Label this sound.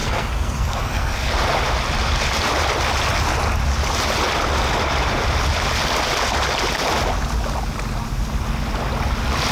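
sea waves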